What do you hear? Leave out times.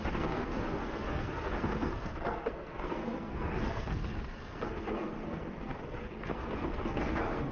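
Hardtail mountain bike riding fast down a dirt trail: wind rushing over the camera microphone, with the knobby tyres rolling on loose dirt and the bike rattling and clattering over the bumps.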